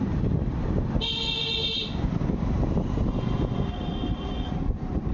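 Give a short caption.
Steady wind and road rumble.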